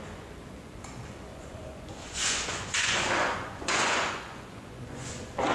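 Paper rustling as the pages of a workbook are handled and turned, in about four short rustles.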